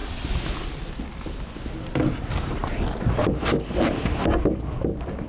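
Footsteps of a player moving quickly on a hard floor: irregular thuds from about two seconds in, after a stretch of rushing hiss.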